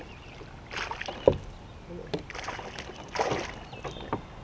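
A fish being fought and reeled in beside a plastic kayak: two short rushes of splashing water, with a single sharp knock about one and a half seconds in and a few lighter clicks.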